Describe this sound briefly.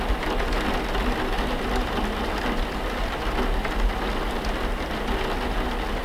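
Steady rain falling, with drops pattering on window glass.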